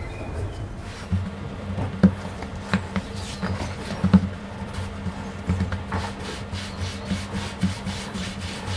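Floured fingers pressing and stretching pizza dough by hand on a floured worktop: faint, irregular rubbing and soft pats of fingertips on the dough, with a few light taps on the surface, as the base is shaped.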